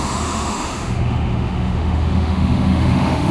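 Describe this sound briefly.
Heavy tractor-trailers loaded with snow driving past one after another. Their diesel engines rumble and their tires hiss on the wet road, swelling and fading as each truck goes by.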